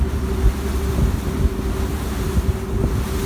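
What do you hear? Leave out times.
Harbour ferry's engines running with a steady drone and a constant hum, with wind buffeting the microphone.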